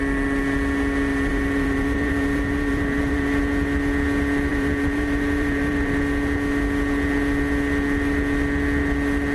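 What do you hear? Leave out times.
Brushless electric motor and propeller of a TBS Caipirinha flying wing running at a steady cruise throttle: a constant buzzing whine whose pitch does not change, heard from the onboard GoPro, with a low rumble of wind on the microphone.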